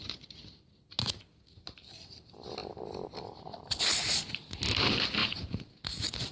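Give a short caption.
Rustling and crinkling of a bag of toys being rummaged through.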